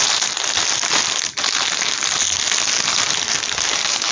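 Plastic packaging crinkling as hands open a silver poly mailer and handle the clear plastic bag inside, a continuous crackle with a brief dip about one and a half seconds in.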